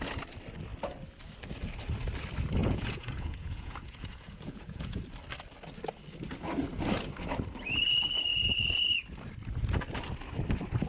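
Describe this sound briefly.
Mountain bike riding down a rocky dirt trail: tyres and frame rattling and knocking over rocks, with wind buffeting the helmet-mounted microphone.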